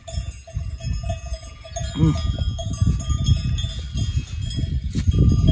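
Bells clinking and ringing steadily, over a low rumbling noise, with a short pitched call that rises and falls about two seconds in.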